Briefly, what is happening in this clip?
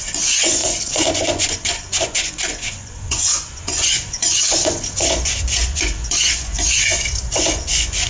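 Metal spatula scraping and stirring dry, coarse-ground moong dal against a metal frying pan as it roasts in a little ghee. The strokes are irregular and come in quick runs, with a few louder scrapes.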